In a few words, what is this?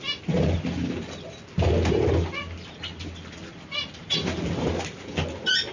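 pigeon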